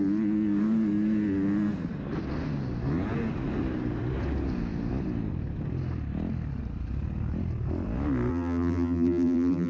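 2021 KTM 250 SX-F's single-cylinder four-stroke engine revving hard and held high for about two seconds, then the throttle chopped, with revs rising and falling as the rider rolls on and off. About eight seconds in it climbs back to high revs and cuts off sharply at the end.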